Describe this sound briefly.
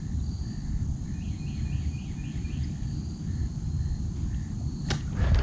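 Crickets chirping in a steady pulsing rhythm over a low outdoor rumble.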